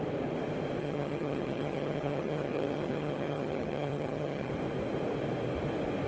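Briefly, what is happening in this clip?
MBTA Orange Line subway train running at steady speed through a tunnel: an even rumble of wheels on rail, with a faint high whine over it.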